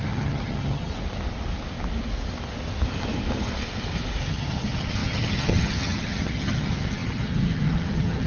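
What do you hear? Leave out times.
Heavy rain falling, with vehicles passing on the wet street.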